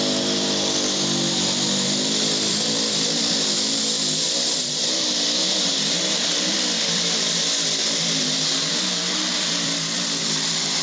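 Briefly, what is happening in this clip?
Two-wheel-drive pulling truck's engine at full throttle hauling a weight-transfer sled.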